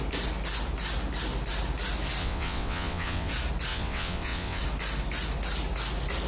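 Hand trigger spray bottle pumped over and over, about three short hisses a second, misting liquid onto a chocolate sponge cake to soak it.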